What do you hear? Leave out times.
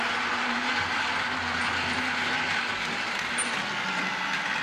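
Motorised LEGO Duplo toy train running on plastic track: a steady small-motor whir with a constant light clatter of small clicks from the plastic wheels and track.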